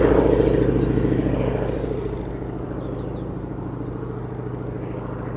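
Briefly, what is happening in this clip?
Noorduyn AT-16 Harvard's Pratt & Whitney R-1340 Wasp radial engine and propeller at display power in a flypast.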